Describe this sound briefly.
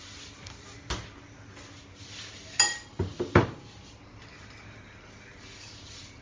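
Metal spoon clinking and scraping against a ceramic bowl as a sauce is stirred.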